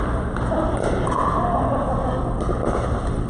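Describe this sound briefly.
Scattered sharp pops of pickleball paddles striking the ball and shoe steps on the hard court, in an echoing indoor hall, with the hits uneven and no steady rhythm.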